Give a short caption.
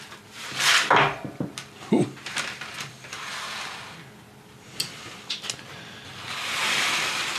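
Loose seeds and paper bags handled over a metal tray.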